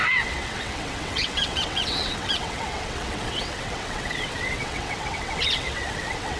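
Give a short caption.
Birds calling.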